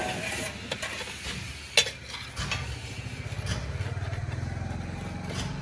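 A small engine running at idle with a low, steady throb that grows louder about two seconds in, with a sharp click about one and a half seconds in.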